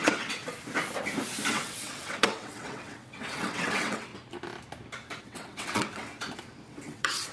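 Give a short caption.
Plastic clicks and knocks from the side cover of an Epson EcoTank ET-3830 printer being pressed and slid back into place over the maintenance box. A run of irregular sharp clicks.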